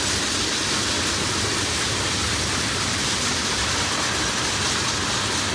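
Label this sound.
freight train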